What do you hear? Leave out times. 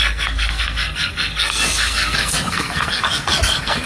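A person laughing hard in quick, high-pitched repeated bursts over a low steady hum.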